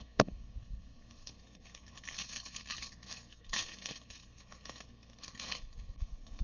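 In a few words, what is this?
booster pack wrapper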